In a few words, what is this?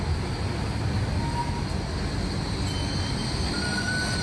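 tram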